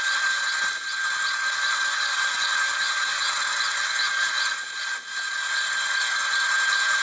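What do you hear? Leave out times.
Small intermeshing twin-rotor helicopter running on the ground with its rotors turning.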